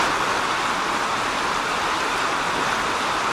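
River water rushing steadily, an even hiss of flowing water that gets louder just after the start and then holds.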